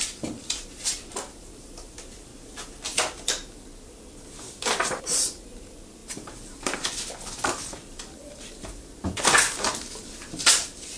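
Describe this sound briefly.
Plastic CD cases and their packaging being handled: scattered clicks, taps and rustles at irregular intervals, a few louder clacks among softer ones.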